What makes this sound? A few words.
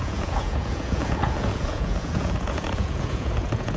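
wind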